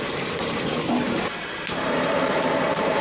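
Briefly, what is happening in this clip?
Kitchen work sounds.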